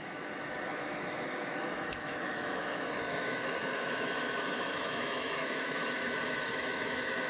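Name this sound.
airbag fan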